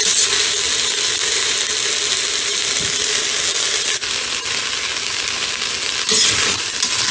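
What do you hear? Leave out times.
Basmati rice and vegetables sizzling as they fry in an Instant Pot's stainless steel inner pot, with a metal spatula stirring and scraping against the pot.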